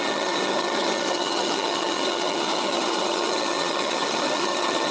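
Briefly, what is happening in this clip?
Vacuum cleaner running steadily, its hose waved about on the floor.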